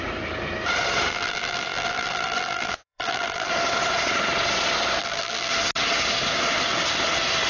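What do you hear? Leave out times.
Aérospatiale Dauphin helicopter running, its turbines and rotor giving a steady rushing sound with a high whine on top. The sound jumps abruptly a few times.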